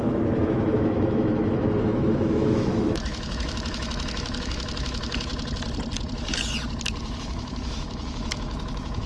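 Small outboard motor on a skiff running steadily. About three seconds in, it drops abruptly to a quieter, lower running. A few light ticks come near the middle.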